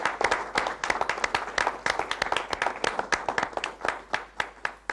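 A small audience applauding, many hands clapping irregularly, until the clapping stops suddenly at the end.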